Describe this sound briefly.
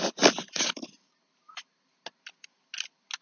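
Close handling noise at the microphone.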